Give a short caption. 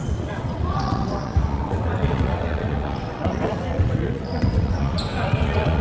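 Basketball dribbled and bounced on a hardwood gym floor, with voices calling out across the echoing gym.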